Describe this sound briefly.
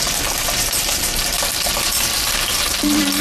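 Chicken breasts searing in hot grapeseed oil and butter in a cast iron skillet, just laid in: a steady sizzle with many small crackling pops.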